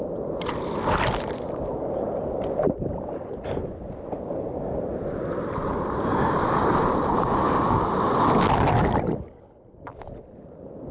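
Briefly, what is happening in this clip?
Ocean whitewater and paddling splashes right at a mouth-held action camera: a steady rushing wash broken by splashes.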